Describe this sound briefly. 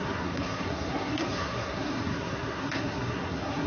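Beef sautéing in a large stainless-steel pot over a steady hiss.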